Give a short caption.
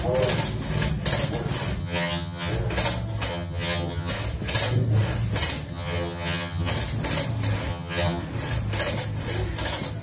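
Home exercise equipment clicking and clattering with metal parts in a quick, even rhythm through repeated strokes, over a low steady hum.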